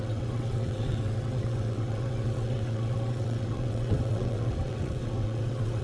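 Steady low hum of running machinery, a constant drone with a few even tones above it, with a faint knock about three and a half seconds in.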